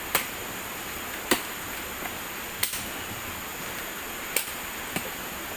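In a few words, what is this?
machete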